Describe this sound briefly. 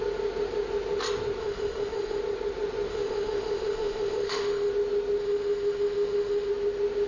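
Automatic band-saw blade sharpening machine running.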